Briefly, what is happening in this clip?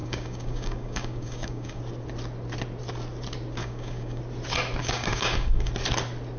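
A deck of tarot cards being shuffled and handled: a run of light card flicks and riffles.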